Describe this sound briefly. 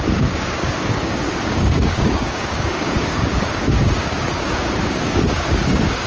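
Tall waterfall's steady rush of falling water, with gusts of wind buffeting the microphone in short low thumps.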